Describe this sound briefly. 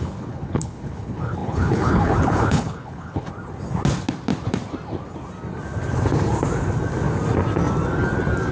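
Aerial fireworks shells bursting.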